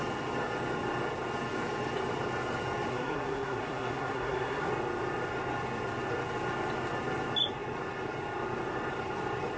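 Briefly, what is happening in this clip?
A fishing boat's engine running with a steady, unbroken drone of many tones.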